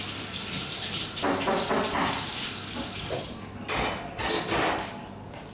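Kitchen tap running into a metal sink while dishes are washed, with a few light clinks of crockery. About three and a half seconds in come three loud clatters of dishes, and the running water then dies down.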